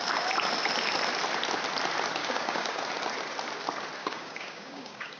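Audience applause: many hands clapping together in a dense patter that dies away near the end.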